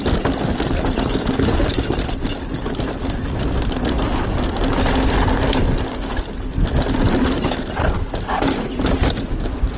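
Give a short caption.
Mondraker Superfoxy enduro mountain bike ridden down a rough trail, heard from a GoPro: a constant rattle of sharp knocks from the bike over rough ground, with tyre noise and wind rumble on the microphone.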